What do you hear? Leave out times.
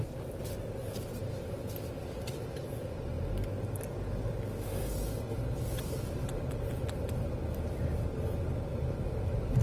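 Car cabin noise from a car driving slowly: a steady low rumble of engine and tyres with a faint steady hum.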